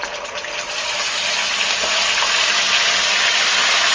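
Ginger-garlic paste sizzling in hot oil, the sizzle building over the first second and then holding steady as it fries.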